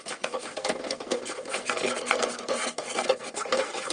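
Metal ladle scraping and stirring a thick, crumbly paste of ground roasted gram and sugar syrup around an aluminium kadai, in quick repeated scraping strokes against the pan.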